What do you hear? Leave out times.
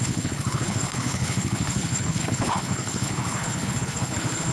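A small engine running with a steady low throb.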